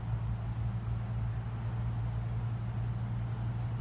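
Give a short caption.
Scania Citywide LFA articulated city bus under way, heard from inside the passenger cabin: a steady low engine drone with an even road-noise hiss, holding level as the bus cruises.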